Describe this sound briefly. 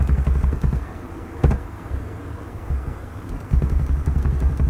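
Computer keyboard keys pressed in two quick runs of rapid clicking.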